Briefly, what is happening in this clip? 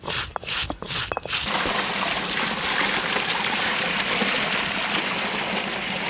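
Open fire of dry palm fronds crackling.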